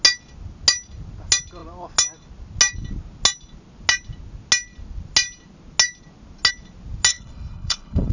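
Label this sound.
hammer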